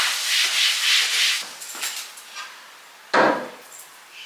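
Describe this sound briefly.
Small items being handled and set down on a bathroom countertop.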